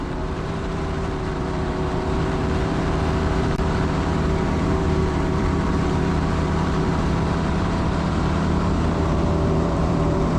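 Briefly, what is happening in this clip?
Light bushplane's Rotax four-cylinder engine and propeller at takeoff power, heard from inside the cabin.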